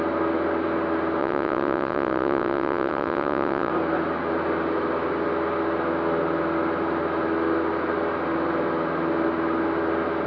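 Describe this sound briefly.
Cessna 152's four-cylinder Lycoming O-235 engine and propeller droning steadily in the cockpit, at high power during the climb after takeoff.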